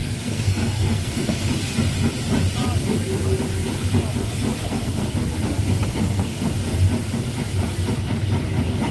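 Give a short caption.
Small steam tank engine working a passenger train, steam exhaust hissing and chuffing over the rumble and clatter of the carriage wheels on the rails.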